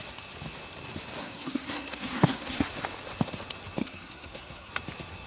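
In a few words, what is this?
horse hooves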